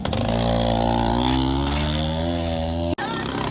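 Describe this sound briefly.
Yamaha PW80 dirt bike's small two-stroke single-cylinder engine idling with a rapid, even popping note.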